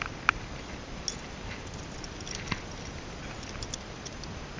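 Small metallic clicks as two spinnerbaits are handled, their wire arms and blades knocking together: a quick cluster of sharp clicks about a third of half a second in, then a few faint scattered ticks.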